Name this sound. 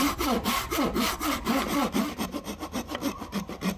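hand saw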